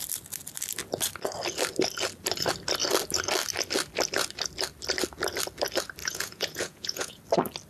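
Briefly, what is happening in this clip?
Close-miked crunching and chewing of crispy grilled stuffed daechang (beef large intestine), dense crackling bites with a few sharper crunches standing out.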